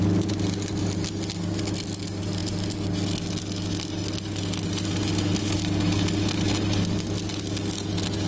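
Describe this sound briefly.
Stick (shielded metal arc) welding powered by a Denyo DLW-500ISW diesel engine-driven welder: the arc crackles steadily and evenly, the sound of a stable arc, over the steady hum of the welder's diesel engine.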